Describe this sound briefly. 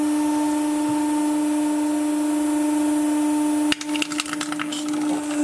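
Hydraulic press running with a steady hum.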